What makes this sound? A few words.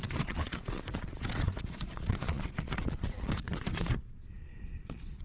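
paper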